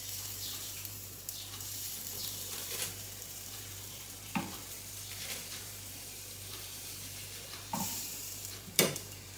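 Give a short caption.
A pot of carrots blanching on the hob, bubbling and hissing faintly and steadily. A few sharp knocks of a knife against a cutting board as brownies are cut.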